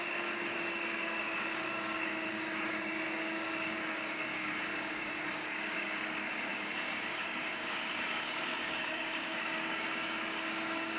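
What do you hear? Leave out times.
10-inch table saw running at full speed with a steady whine while its blade rips along a wooden block pushed through against the fence.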